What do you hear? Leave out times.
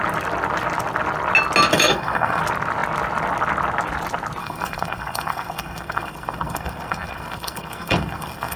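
Butternut squash soup boiling in a pot, a steady bubbling.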